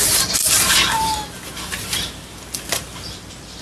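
Tight rubber bands being worked off a plastic-wrapped canvas rolled around a styrofoam tube: rustling and scraping that dies away after about a second and a half, a short squeak about a second in, and a single click near three seconds.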